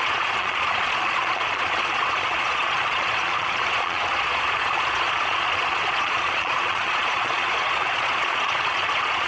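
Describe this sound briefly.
Heavy rain falling on a slow creek and the leaves around it, a steady, even hiss that never changes.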